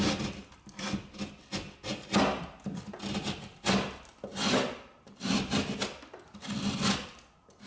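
A hand tool rasping in repeated strokes along the edge of a wooden window jamb, trimming it flush with the wood. Each stroke is a short, rough scrape, about one to two a second.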